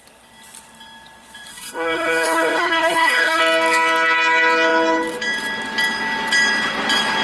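Horn of a CN GP38-2W diesel locomotive, sounding as a loud chord of several held notes from about one and a half seconds in. The chord thins and turns rougher midway, then comes back full near the end.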